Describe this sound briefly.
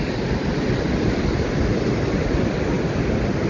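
Surf breaking on a sandy beach, a steady wash of waves, with wind buffeting the microphone.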